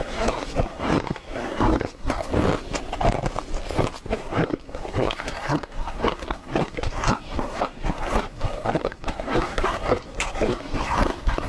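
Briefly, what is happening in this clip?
Shaved ice being chewed, close to a clip-on microphone.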